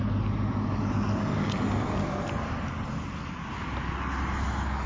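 A steady engine hum that drops in pitch about three and a half seconds in, with a few faint clicks over it.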